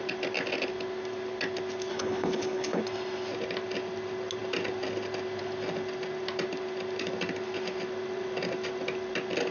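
Needle file scraping in short, light strokes on the metal housing of an old fishing reel, heard as faint irregular ticks and rasps, smoothing down the spot where a protrusion was removed. A faint steady hum runs underneath.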